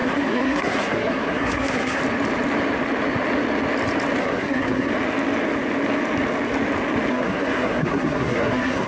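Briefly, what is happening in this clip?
A2B Metro electric bike under way: a steady running hum with tyre and road noise, and a few small clicks and knocks.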